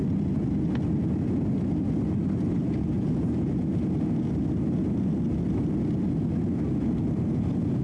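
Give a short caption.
Cabin noise of an Airbus A340-300 climbing after takeoff: the loud, steady roar of its four CFM56 engines and rushing air, heard inside the cabin, deep and even with no change in pitch.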